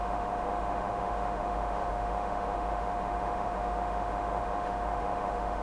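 HP 9830A desktop calculator's cooling fan running under mains power: a steady hum, a bit noisy, made of several even tones that hold unchanged.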